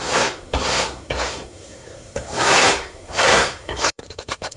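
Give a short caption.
An old plastic gift card scraping Mod Podge glue across the face of a jigsaw puzzle, working it in between the pieces.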